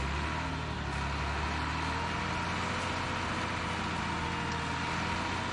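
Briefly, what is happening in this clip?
Tipper lorry's diesel engine revved up and held to power the hydraulic hoist as the loaded dump bed lifts, with a steady high whine over the engine note.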